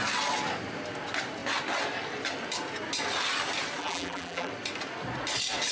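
Metal spatula scraping and clinking against a large metal pot, in irregular repeated strokes, as semolina is stirred while it roasts.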